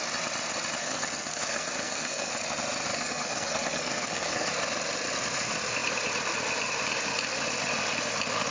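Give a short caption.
Homemade mini tractor's engine running steadily as the tractor is driven across grass.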